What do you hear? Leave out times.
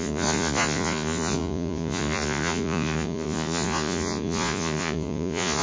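Aluminium foil crinkling and crumpling in irregular bursts as it is folded and crimped by hand into a packet.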